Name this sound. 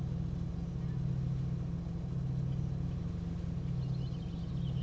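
hum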